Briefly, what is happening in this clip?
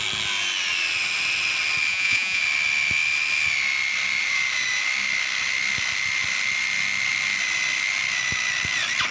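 Angle grinder grinding the welded steel frame of a homemade C-clamp, a steady loud whine that sags in pitch as the disc bears on the metal.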